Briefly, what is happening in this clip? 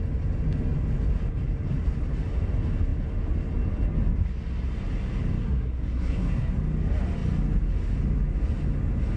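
Cabin noise of an Airbus A321 jetliner taxiing toward takeoff: a loud, steady low rumble of the jet engines and rolling wheels with a steady hum over it.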